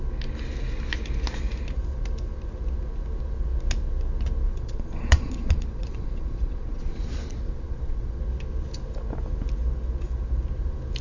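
Small plastic LEGO pieces clicking and tapping as they are handled and pressed together, in scattered, irregular clicks over a low steady hum.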